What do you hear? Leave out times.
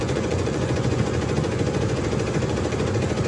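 Multi-head Tajima industrial embroidery machine running steadily, its needles stitching a logo onto t-shirts with an even, fast mechanical rattle.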